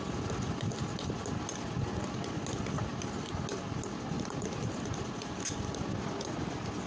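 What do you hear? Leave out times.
A spoon clicking and scraping against a bowl while stirring banana cake batter, over a steady low hum.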